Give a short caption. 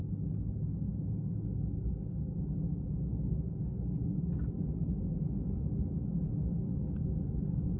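Steady low rumble of an Airbus A320 on the ground, engines and air conditioning heard from inside the cabin, slowly growing louder, with a few faint ticks.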